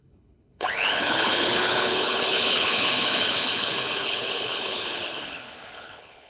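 Nikai electric hand mixer run at speed 6 with its beaters spinning in open air: it starts suddenly about half a second in with a quick rise in pitch, runs with a steady high motor whine, then is switched off and winds down over the last two seconds.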